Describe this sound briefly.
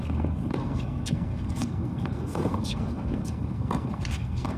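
Tennis groundstroke rally on a hard court: sharp pops of racquets striking the ball and the ball bouncing, at irregular intervals.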